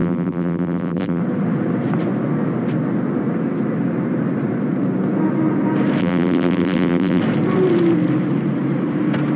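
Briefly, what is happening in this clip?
Old film soundtrack of a street scene: steady outdoor traffic noise and hiss with a low hum.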